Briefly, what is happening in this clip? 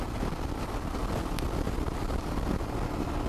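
Wind rushing over the microphone of a Royal Enfield Himalayan motorcycle riding at highway speed.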